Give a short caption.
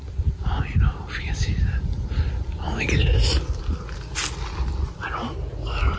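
Footsteps crunching over dry field stubble and weeds, with rustling and quiet whispering in between.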